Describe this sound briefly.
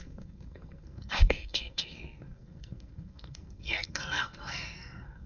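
Soft close-microphone whispering in several short phrases.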